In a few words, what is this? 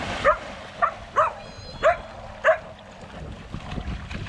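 dog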